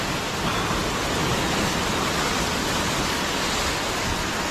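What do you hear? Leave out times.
Ocean surf breaking and washing over rocks below, a steady rushing hiss, with wind on the microphone.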